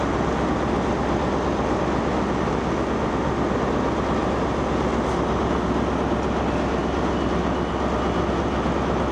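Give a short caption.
Electric multiple-unit passenger train pulling slowly past, a steady, even rumble.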